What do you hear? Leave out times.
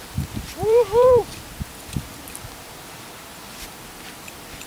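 Footsteps crunching in firm snow.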